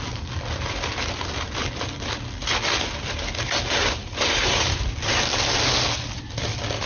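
Tissue paper and shredded paper filler crinkling and rustling as hands dig through a cardboard box, in uneven spurts that grow louder through the middle.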